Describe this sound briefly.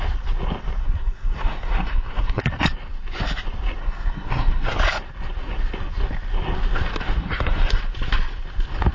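Close handling noise from a paintball player's body and gear rubbing against the camera: clothing rustling and scraping over a steady low rumble, with many sharp clicks and knocks at irregular intervals.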